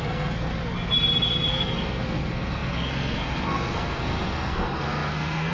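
Ducati Multistrada's engine running at low speed in slow, busy road traffic, a steady pulsing rumble, with other motorcycles and heavy lorries close by.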